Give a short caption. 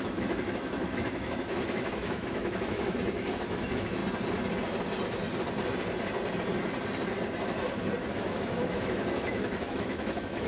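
A BNSF freight train's covered hopper and tank cars rolling steadily past close by: a continuous rumble and clatter of steel wheels on the rails.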